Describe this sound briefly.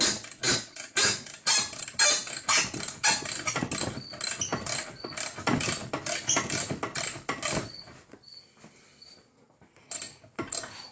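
Socket ratchet wrench clicking rapidly as it backs out bolts.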